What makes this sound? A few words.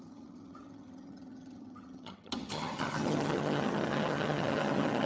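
tractor engine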